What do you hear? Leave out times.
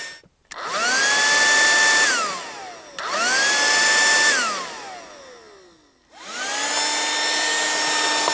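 Corded handheld car vacuum cleaner running with a steady motor whine.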